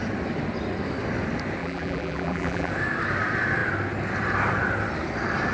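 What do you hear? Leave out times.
Crows cawing.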